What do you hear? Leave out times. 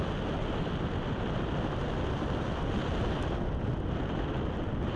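Airflow rushing over the microphone of a camera mounted on a radio-controlled glider in flight.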